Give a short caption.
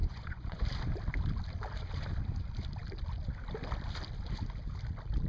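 Wind rumbling steadily on the microphone over water lapping and splashing around a kayak on rippled open water.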